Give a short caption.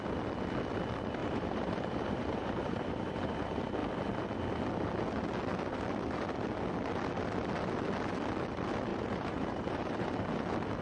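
Motorcycle riding at about 45–50 mph: a steady rush of wind over the camera's microphone, with engine and road noise underneath.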